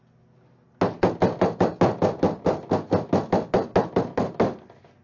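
Rubber mallet tapping rapidly on a VW Beetle door's window frame, about six quick blows a second for nearly four seconds, knocking a part back into place. The tapping starts about a second in and stops shortly before the end.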